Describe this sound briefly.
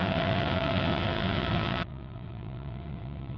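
Farm tractor engine running under load as it drives a rear rotary tiller through wet rice-field stubble, with the churning of the tiller blades.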